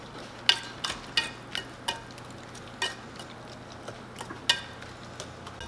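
Wire whisk beating an egg and cheese mixture in a mixing bowl, the wires clinking sharply against the bowl's side at irregular intervals, roughly every half second.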